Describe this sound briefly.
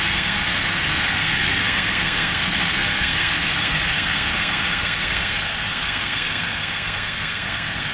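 Jump plane's engines running steadily, heard from inside the cabin.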